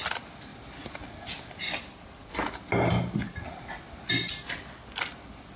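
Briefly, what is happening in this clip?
Scattered plastic handling noises from a handheld bag heat sealer being clamped and held on a thin plastic bag: the bag crinkles and the sealer gives small clicks.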